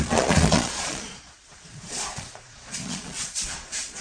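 A body rolling across padded floor mats during a martial-arts forward roll with a sword: a burst of dull thumps in the first second as the roll lands, then quieter shuffling and another soft thump about three and a half seconds in.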